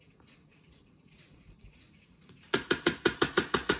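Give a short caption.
A small metal spoon rapping quickly against the rim of a bowl to knock hot pepper paste off it.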